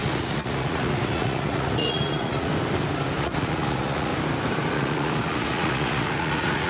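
Dense city street traffic, mostly motorbikes and scooters, passing in a steady stream of engine and road noise.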